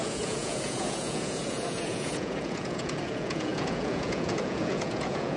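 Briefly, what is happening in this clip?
Small live-steam garden-railway locomotive running.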